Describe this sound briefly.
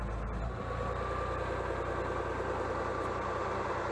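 Atlas 1602 wheeled excavator's diesel engine running steadily as the machine drives and pushes snow with its front blade.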